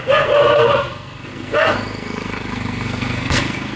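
A dog whines in high, drawn-out cries in the first second, then a motor vehicle engine runs steadily with a low, even hum from about halfway in.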